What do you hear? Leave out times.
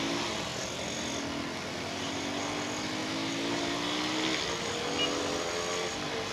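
Small motorcycle engine pulling away from idle and accelerating through the gears, its pitch climbing and dropping back at each shift several times, over wind and road noise.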